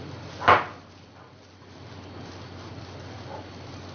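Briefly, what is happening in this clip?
A plastic-gloved hand squishing and mixing mashed-potato filling in a glass bowl: a steady soft rustle with a few sharp clicks.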